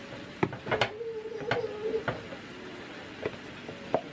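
Plastic spatula knocking and scraping against a pan while stirring ground beef, with about eight irregular sharp clicks. A steady background tone is heard for about a second early on.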